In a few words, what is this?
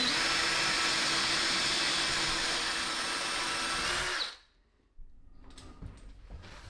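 cordless drill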